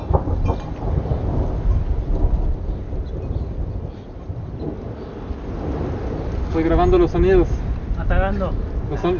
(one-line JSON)
{"title": "Las Narices, Coyotillos - Thunders and sheperd in the mountain Las Narices", "date": "2019-06-17 14:00:00", "description": "At the mountain Las Narices close to Coyotillos, storm is arriving and some thunders are clapping, before the rain. The sheperd and their goats are coming down, and Luz is coming to me at the end to have a chat. Some dogs are barking and coming down with the goats.\nRecorded by a ORTF setup with 2 Schoeps CCM4 Microphones in a Cinela Windshield. On a Sound Devices 633 recorder\nSound Ref MXF190617T10\nGPS 23.315748 -101.184082\nRecorded during the project \"Desert's Light\" by Félix Blume & Pierre Costard in June 2019", "latitude": "23.32", "longitude": "-101.18", "altitude": "2302", "timezone": "America/Mexico_City"}